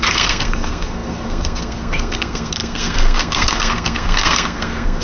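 Paper rustling in several short bursts as the pages of a book and loose sheets are turned and shuffled on a desk.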